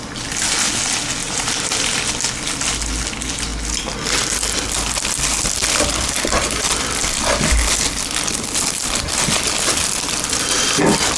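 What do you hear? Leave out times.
Close-miked eating sounds: wet chewing and smacking of soy-marinated shrimp and rice, with the crinkle of disposable plastic gloves as the shrimp is handled. A few sharp clicks stand out.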